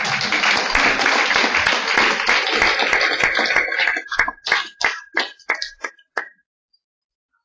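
Audience applauding: dense clapping of many hands that thins to a few scattered claps and stops about six and a half seconds in.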